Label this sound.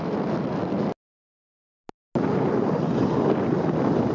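wind noise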